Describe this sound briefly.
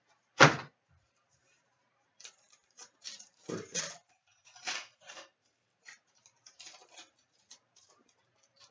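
Cardboard trading-card boxes and foil packs being handled on a glass counter: scattered taps, scrapes and knocks.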